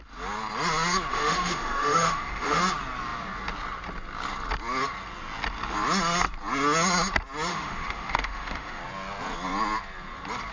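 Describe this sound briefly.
Dirt bike engine revving up and down over and over as the bike is ridden along a rough trail, heard from a camera on the bike.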